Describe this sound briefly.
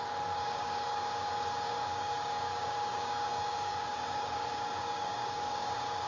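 Hot-air blower and fans of a Zhuomao ZM-R5860C BGA rework station running during chip removal: a steady rush of air with a high fan whine.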